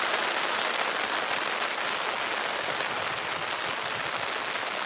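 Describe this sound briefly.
Steady rain falling, a dense even hiss that slowly grows fainter.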